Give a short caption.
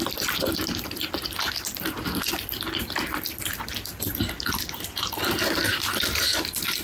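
Close-miked eating of beef tendon curry: wet, sticky biting and chewing of gelatinous tendon, mixed with squelching as fingers tear the curry-coated tendon off the bone. Many irregular sharp wet clicks throughout.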